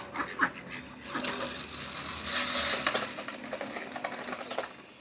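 Domestic ducks pecking and dabbling millet grains from a steel plate: a rapid, irregular clatter of bill clicks on the metal. About halfway through comes a brief rustling hiss.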